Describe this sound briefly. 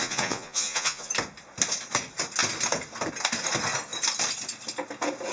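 Hand hammer striking old cement-set tile walls on metal lath, knocking the mortar bed loose.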